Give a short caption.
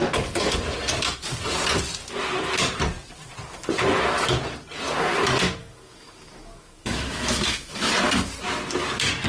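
OSB drawer box on steel ball-bearing telescopic slides, pushed in and pulled out several times. Each stroke gives a rushing roll of the slides and ends in a sharp knock.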